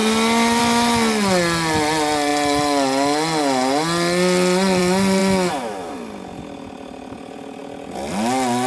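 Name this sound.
chainsaw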